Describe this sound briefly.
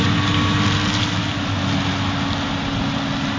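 New Holland T7.230 tractor's six-cylinder diesel engine running under load while its front-mounted FAE forestry mulcher's rotor shreds brush and soil.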